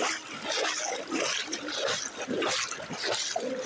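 Footsteps splashing through shallow floodwater, a steady walking rhythm of about one and a half splashes a second.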